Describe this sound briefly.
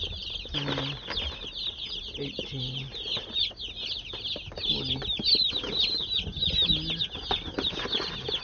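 A large batch of baby chicks peeping without a break, a dense chorus of overlapping high, short, falling chirps.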